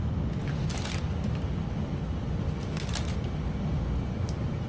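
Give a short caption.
Small plastic bags of diamond painting drills crinkling and rustling as they are handled.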